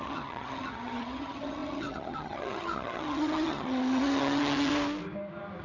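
Nissan Skyline R32 drift car's engine held high in the revs, its pitch wavering as the throttle is worked, with tyre squeal and skid noise as the car slides. It is loudest about three and a half seconds in and falls away suddenly about five seconds in.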